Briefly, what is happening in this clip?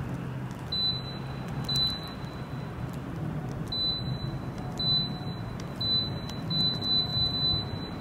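Daikin FTNE35JEV14 mini-split indoor unit (a Gree-built model) giving about ten short, high beeps as it receives button presses from the remote.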